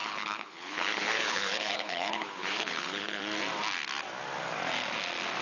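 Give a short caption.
Motocross bike engines revving hard, their pitch climbing and dropping again and again as the riders accelerate and shift.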